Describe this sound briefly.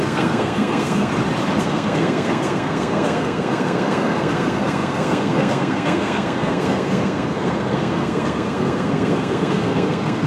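Freight train's cars rolling steadily past, a continuous wheel-on-rail rumble with a repeating clickety-clack of wheels over rail joints.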